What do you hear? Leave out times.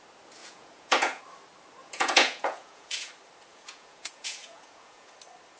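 Small metal fittings and hand tools clicking and knocking as they are picked up and set in place during hand assembly.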